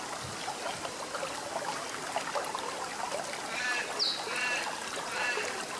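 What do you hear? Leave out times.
Shallow river water rippling and babbling steadily over rocks.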